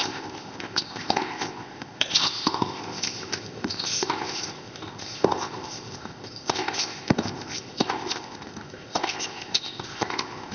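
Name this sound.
knocks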